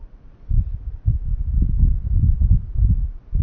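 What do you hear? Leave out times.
Irregular low rumbling thumps of a clip-on microphone being handled.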